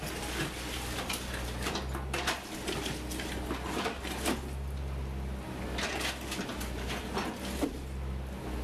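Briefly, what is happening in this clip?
CAT 304E CR mini excavator's diesel engine running steadily while its bucket knocks into a concrete-block wall, with blocks and rubble cracking and clattering down in irregular knocks.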